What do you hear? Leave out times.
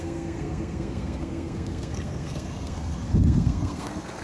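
Small electric motors of a cheap twin-propeller toy RC boat running with a thin steady whine as its propellers churn shallow water, over a low rumble of noise.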